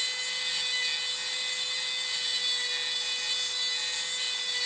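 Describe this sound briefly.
Handheld rotary tool running at high speed with a steady high whine as its small grinding bit works against the steel of an adjustable wrench. The whine dips briefly and shifts slightly in pitch a few times as the bit bears on the metal.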